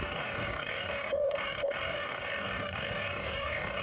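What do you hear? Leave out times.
Huina RC excavator's small electric motors whining steadily as the boom lifts and the upper body swings.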